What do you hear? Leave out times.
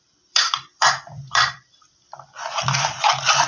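Metal spoon stirring and scraping through thick mutton curry inside a pressure cooker pot, in irregular strokes, some long and some short and sharp.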